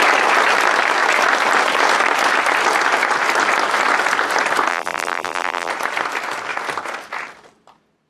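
Audience applauding: dense clapping that slowly fades, then cuts off abruptly about seven and a half seconds in.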